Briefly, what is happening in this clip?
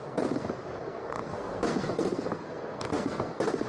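36-shot silver salute firework cake (Wolff Silver Salute) firing in quick succession.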